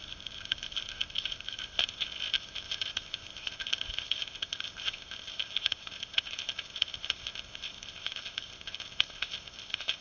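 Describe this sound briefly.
Dense, steady crackling of countless tiny sharp clicks heard underwater on a rocky reef, the crackle typical of snapping shrimp.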